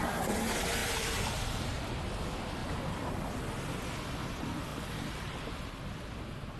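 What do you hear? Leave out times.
Road traffic passing: several vehicles swell up and fade away one after another, with a hiss of tyres on a wet street.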